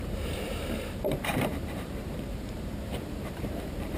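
Water lapping quietly, with two brief small splashes about one and a half seconds in, from a hooked ballan wrasse being handled at the surface.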